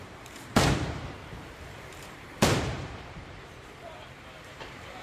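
Aerial firework shells from the 12th May Fireworks Factory bursting overhead: two loud bangs about two seconds apart, each followed by a fading, echoing rumble.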